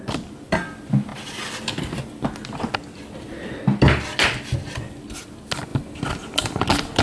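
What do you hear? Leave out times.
Metal furnace housing and tools being handled on a table: scattered light clicks, taps and clinks.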